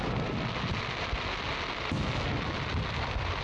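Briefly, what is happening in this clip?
Fireworks display: repeated booms of shells bursting overhead.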